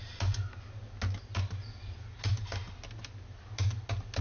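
Computer keyboard keys being typed, a run of irregular clicks with a dull thump under many of the strokes as a word is keyed in.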